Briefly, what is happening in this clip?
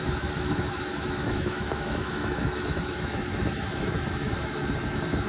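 Small aluminum jon boat underway: its motor running steadily, with water rushing along the hull and wind buffeting the microphone.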